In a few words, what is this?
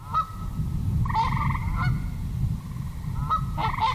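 waterfowl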